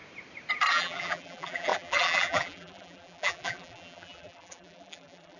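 Shell of a soft-boiled egg being cracked and picked open: a few sharp clicks and taps, with two short crackling scrapes about a second in and about two seconds in.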